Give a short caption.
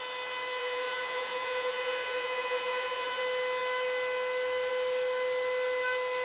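Router spindle on a homemade CNC machine running at a steady high whine as its bit mills a pass along a walnut log, with the rushing noise of the cut underneath.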